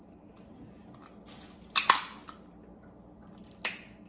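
Crab or lobster shell being cracked and picked apart by hand, with close-up eating sounds: a crunching burst with sharp cracks about two seconds in, and a single sharp crack near the end.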